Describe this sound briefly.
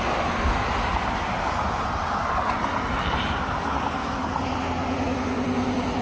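Steady road traffic noise, a continuous hiss of tyres and engines that swells and eases slightly as vehicles pass.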